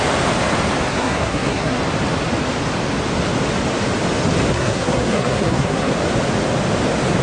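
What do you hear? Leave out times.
Steady rushing noise of ocean surf breaking and washing in.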